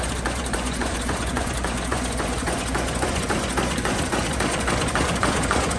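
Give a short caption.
Vintage R.A. Lister stationary engine running steadily with an even, rapid beat.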